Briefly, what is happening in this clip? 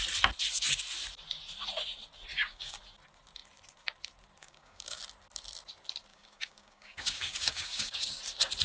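Thin plastic gloves rustling and crinkling as hands cut, fill and shape chocolate dough, with scraping and a few sharp clicks among the rustles. The sounds come in irregular bursts with quieter stretches between them.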